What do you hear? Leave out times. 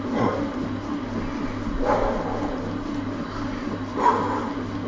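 A man breathing hard while pedalling an exercise bike.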